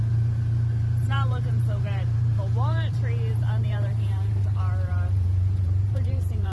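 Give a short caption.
Vehicle engine idling, a steady low hum heard from inside the cab.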